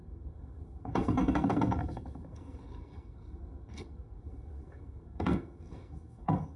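Glass etching cylinder being opened: a fast rattling scrape about a second in as its plastic lid is worked off, then four separate sharp knocks and clinks of glass and hard plastic.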